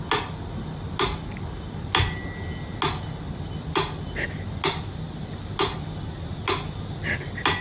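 Mechanical metronome ticking at a slow, steady beat of a little over one tick a second. Its bell dings on every sixth beat, twice in all, the second time near the end.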